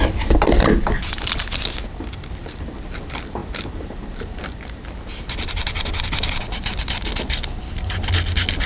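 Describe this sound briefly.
Leather handcraft sounds.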